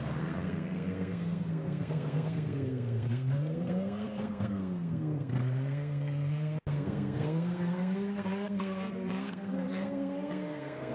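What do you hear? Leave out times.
Engines of old cars in a wreck race, revved up and down over and over as they race, with some tyre squeal.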